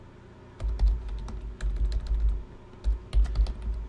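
Computer keyboard keys clicking as a short word is typed, a handful of separate keystrokes starting about a second in, each with a dull low thud.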